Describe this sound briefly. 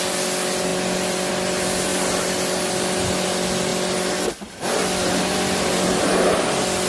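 Pressure washer spraying a jet of water onto a mud-caked car body to blast off thick dried mud: a steady hiss of spray over a steady hum.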